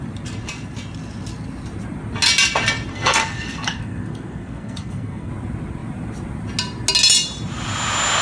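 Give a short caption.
Corded angle grinder with a cut-off wheel cutting through 1.5-inch steel tubing.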